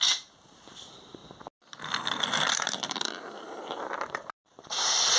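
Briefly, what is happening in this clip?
Wooden toy trains clattering and clicking along wooden track and knocking against each other as they are pushed by hand, in two bursts of quick clicks with a short break between.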